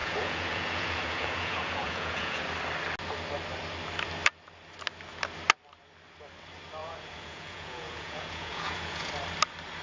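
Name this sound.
aircraft engine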